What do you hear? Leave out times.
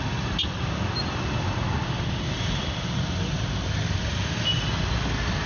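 Many motorcycle engines running together in a slow road procession, a steady low rumble throughout.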